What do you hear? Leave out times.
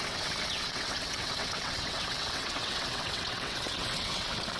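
Fish curry simmering in a steel kadai over a wood fire on a clay stove: a faint, steady bubbling hiss with small pops scattered through it.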